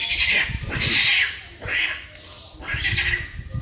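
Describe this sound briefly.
Baby long-tailed macaques giving high-pitched calls in a string of short bursts.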